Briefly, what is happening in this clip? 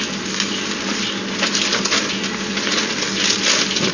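Newspapers being handled and sorted, with irregular paper rustling and light taps over a steady low hum.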